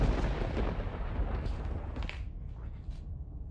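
A picture-book page being turned by hand: a loud paper rustle with a low thump at the start, fading over about two seconds, then a couple of lighter rustles.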